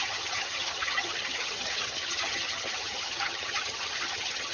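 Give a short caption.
Water from a small stream trickling over rocks, a steady even sound.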